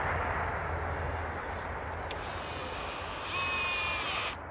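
Ryobi cordless drill driving a screw into a wooden railroad tie to fasten the rail. A low motor hum fades early on, then a second burst of high motor whine lasts about a second and cuts off abruptly as the trigger is released.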